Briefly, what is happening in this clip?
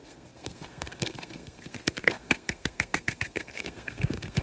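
Soft fingernail tapping and scratching on a plastic card, in quick runs of taps with short pauses between them.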